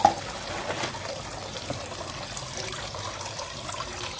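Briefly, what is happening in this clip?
Water pouring and trickling steadily into a fish hatchery tank.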